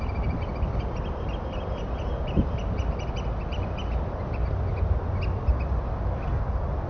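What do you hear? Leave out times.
Eurasian oystercatchers piping: long runs of rapid, shrill repeated notes, the noisy piping that goes with their squabbles over territory. A steady low rumble lies underneath.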